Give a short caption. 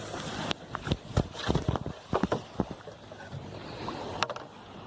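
Hawaiian outrigger canoe setting off under paddle.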